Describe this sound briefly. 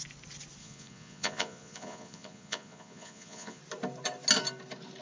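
Ratcheting wrench turning the nut on a sway bar end link.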